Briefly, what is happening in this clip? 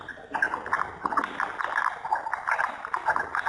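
Small waves slapping against the plastic hull of a Hurricane 1000 RC yacht under sail, picked up close by a camera mounted on its deck.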